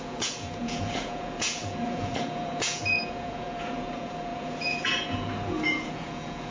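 Automatic glue-dispensing machine working through a row of ferrules: a run of short hissing clicks about twice a second, each with a low thump, over a steady hum. After that come a few short beeps as its touchscreen is pressed, with one louder click about four and a half seconds in.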